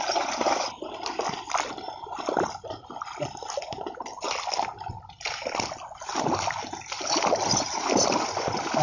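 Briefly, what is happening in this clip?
Bullocks' hooves and a dragged levelling board splashing and sloshing through the water and mud of a flooded paddy field during puddling.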